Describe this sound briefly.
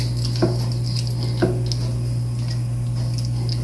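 Wooden spoon stirring a pan of thick, creamy pasta sauce: soft clicks and scrapes against the pan.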